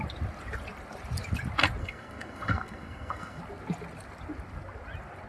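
Wooden boat being paddled through fast river current: faint water lapping and trickling against the hull, with small paddle splashes and knocks, the clearest about one and a half seconds in.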